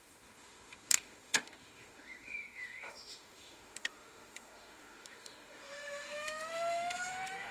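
E-bike's Bafang hub motor whining as the bike approaches, the whine rising steadily in pitch as it speeds up and growing louder from about five and a half seconds in. Two sharp clicks come about a second in, and a short bird chirp follows about two and a half seconds in.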